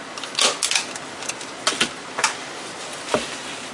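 Sharp clicks and taps from handling a stamp platform, with its small round magnets clicking onto the metal plate that holds the paper. There are about half a dozen irregular clicks, the loudest about half a second in.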